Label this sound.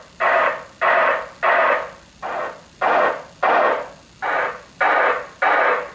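test tone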